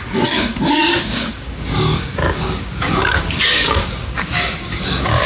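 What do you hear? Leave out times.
A large pig grunting in short, irregular bursts.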